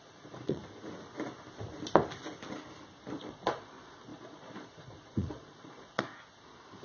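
Irregular thumps and taps of cats' paws and bodies on a wooden floor as a mother cat and her kittens play-fight and scamper, the loudest knock about two seconds in.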